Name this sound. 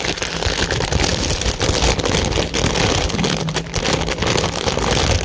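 plastic bag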